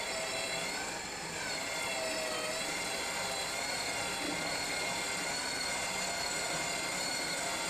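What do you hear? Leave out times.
Truck-mounted winch motor whining as it pulls a Smart car up loading ramps.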